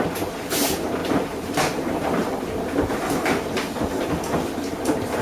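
Samsung Eco Bubble front-loading washing machine tumbling a load of laundry on its Cotton 90°C wash: a steady churning swish with irregular knocks and clicks as the load turns and falls in the drum.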